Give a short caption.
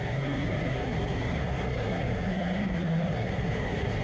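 Heavy truck's diesel engine droning steadily while driving.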